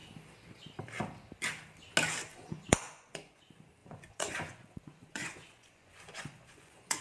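Metal spatula scraping and folding wet steamed glutinous rice against a non-stick wok, in irregular strokes about once a second, with a sharp clink about two and a half seconds in. The rice is being mixed into hot coconut milk and sugar syrup.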